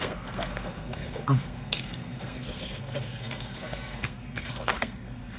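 Paper sheets and cards rustling as they are handled, with faint scattered clicks, a brief low thump about a second in and a sharp click near the end, over a low steady room hum.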